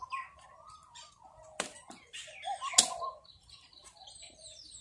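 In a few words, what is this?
dove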